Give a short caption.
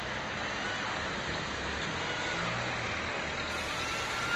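Steady low rumble of an idling engine over a hiss of background noise, with a few faint short high whistles.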